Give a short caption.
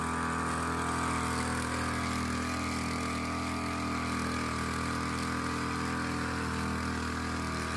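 Knapsack power sprayer's small engine running steadily at a constant speed while it pumps spray.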